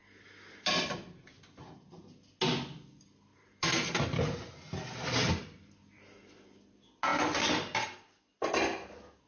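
Electric oven door being opened and a metal baking tray pulled out over the oven rack: a series of separate metal clanks and scrapes.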